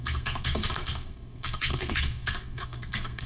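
Typing on a computer keyboard: a run of quick, irregularly spaced key clicks.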